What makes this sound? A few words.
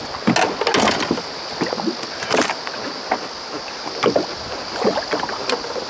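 fish splashing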